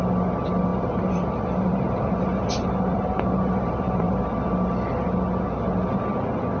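City bus engine running at low speed, heard from inside the cabin as the bus creeps through traffic: a steady low rumble with a hum that pulses about twice a second.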